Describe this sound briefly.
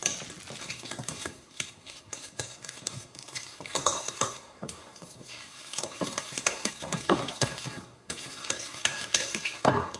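A metal fork stirring and mashing a moist bread-and-grated-coconut mixture in a glass bowl, with irregular scrapes and clicks of the fork against the glass.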